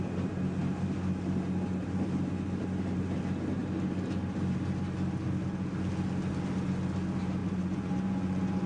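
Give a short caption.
Boat engine running steadily under way, with a steady low hum.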